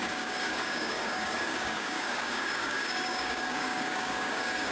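An electric fan motor running steadily: an even whirring rush with a faint high whine over it.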